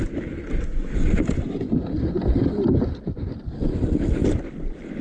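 Wind buffeting the microphone in uneven gusts, with water slapping against the hull of a small outrigger boat and a few light knocks.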